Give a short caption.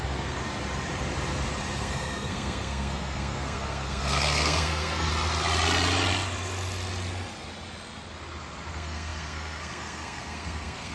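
John Deere farm tractors' diesel engines running as they drive past one after another.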